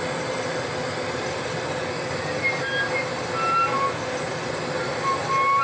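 Glassworking hand torch flame hissing steadily against a glass tube turning in a glass lathe. From about halfway through, short high-pitched squeaks come and go at several pitches.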